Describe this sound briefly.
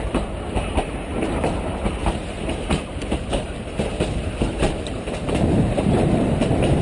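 Durango & Silverton narrow-gauge steam train running.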